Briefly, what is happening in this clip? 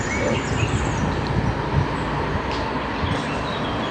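Steady low outdoor rumble of background noise.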